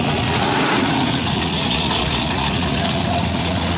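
Hot rod drag car's engine running through open exhaust, a steady low rumble as it rolls past at parade pace.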